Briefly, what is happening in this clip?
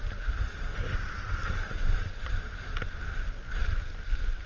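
Skis hissing and scraping over wind-crusted snow on a fast downhill run, with wind buffeting the helmet-camera microphone as a steady low rumble.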